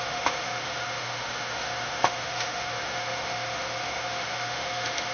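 A faint, steady low hum and whine from a running desktop computer, with a few soft clicks scattered through; the clearest click comes about two seconds in.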